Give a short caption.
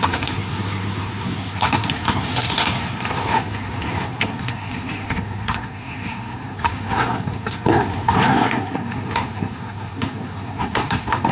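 Handling noise of unpacking.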